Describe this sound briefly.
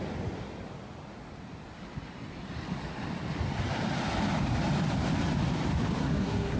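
Ocean surf.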